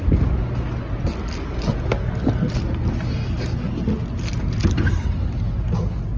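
Footsteps and a string of clicks, knocks and rattles as someone walks through a glass entrance door into a building, over a steady low rumble of phone-handling noise.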